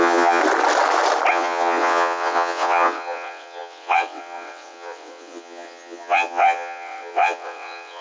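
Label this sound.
dog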